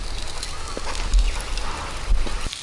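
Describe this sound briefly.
A wood fire crackles in a small stainless-steel camp wood stove over a steady background noise.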